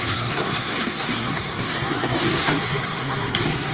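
Steady outdoor background hiss with a few faint scattered ticks or rustles.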